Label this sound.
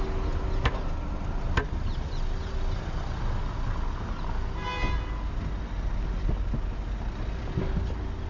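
traffic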